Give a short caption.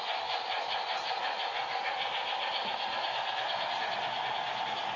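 H0-scale model freight train running past behind a steam locomotive: a steady electric hum with rapid, even clicking of the wheels over the track.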